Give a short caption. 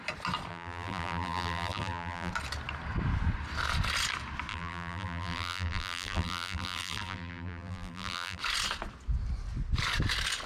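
A Homelite Super 2 chainsaw's plastic recoil starter housing is handled while its starter cord is pulled through and adjusted.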